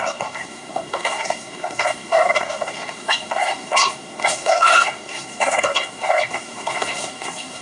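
Baby fussing: a string of short, high-pitched whimpers and squeals, the loudest about five seconds in.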